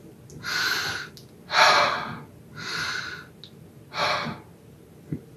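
Four soft breaths, out and in, about a second apart: a demonstration of exhaling and inhaling. No harmonica note sounds.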